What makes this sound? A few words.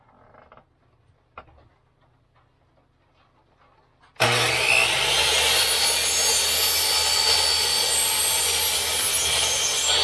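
miter saw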